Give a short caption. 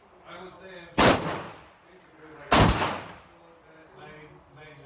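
AR-15 rifle firing single semi-automatic shots at an uneven pace, nine in all, each with a short echoing tail.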